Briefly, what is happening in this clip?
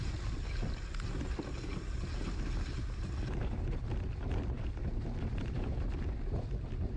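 Wind buffeting the microphone of a bike-mounted camera riding a gravel track in strong gusty wind: a steady, loud rush heavy in the lows.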